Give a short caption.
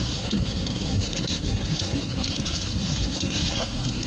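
Rain pattering on the car's windscreen and roof, heard from inside the cabin as scattered irregular ticks over a low road rumble, with a faint steady hum.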